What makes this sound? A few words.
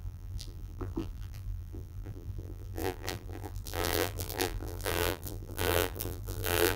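rotary cutter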